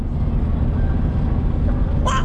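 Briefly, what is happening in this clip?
A car's interior road and engine rumble while driving fades in and runs on steadily.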